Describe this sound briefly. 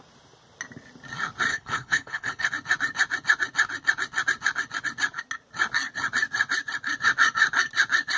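A hand file rasping across the edge of a cast silicon bronze belt buckle, deburring the rough casting. It starts with fast back-and-forth strokes that give a screechy metal-on-metal rasp.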